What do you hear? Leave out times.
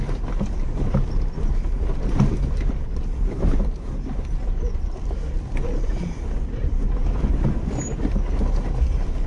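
Jeep driving slowly over a rough, rocky dirt trail, heard from inside the cab: a steady low engine and tyre rumble with scattered knocks and rattles as it rolls over the uneven ground.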